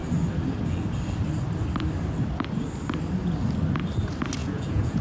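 A tennis ball bouncing on a hard court: five faint, sharp taps about half a second to a second apart in the second half, over low outdoor background noise.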